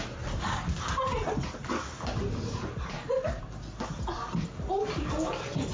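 Pet dogs whining in many short whimpers that rise and fall in pitch, mixed with brief knocks and scuffles, as they excitedly greet their owner and jump up on her.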